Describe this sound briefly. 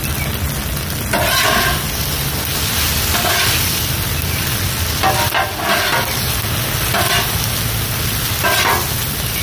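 Stir-fried noodles and vegetables sizzling on a Blackstone flat-top griddle.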